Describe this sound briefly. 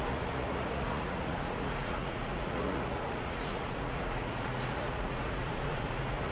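Heavy diesel truck engine running steadily, a low drone with a faint high whine over it.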